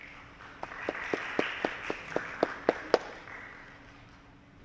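Light applause from a small audience, with one person's claps standing out: about four sharp claps a second for a couple of seconds, getting louder, then stopping.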